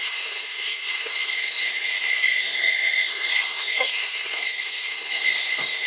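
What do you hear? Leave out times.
Handheld trim router running while it cuts along the edges of 9 mm MDF strips: a steady high whine over a hiss of cutting.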